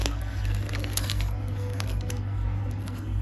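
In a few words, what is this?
bubble wrap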